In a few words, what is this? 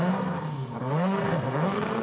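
car engine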